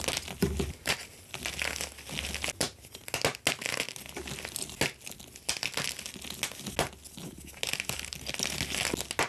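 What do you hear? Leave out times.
Blocks of gym chalk snapped and crushed by hand: a quick run of sharp snaps mixed with dry, crumbly crunching, going on without a break.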